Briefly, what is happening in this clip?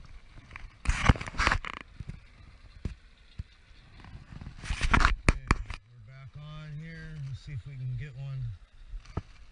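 Handling noise from an action camera being held and moved aboard a small boat: scattered clicks, knocks and rubbing, with three loud, brief bursts of noise on the microphone.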